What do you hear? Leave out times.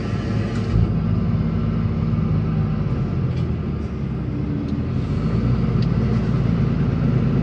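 Mercedes-Benz Axor 1933 tractor unit's six-cylinder diesel engine running steadily under way, heard from inside the cab together with road noise.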